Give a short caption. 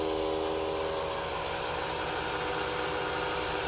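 Several battery-powered tire inflators and a cordless air compressor running at once, a steady drone of overlapping pump motors at slightly different pitches as they fill flat truck tires.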